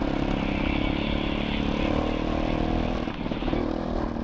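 Motorcycle engine running steadily as the bike rides along a gravel forest track, heard from on board, with a few short knocks and rattles over rough ground about three seconds in.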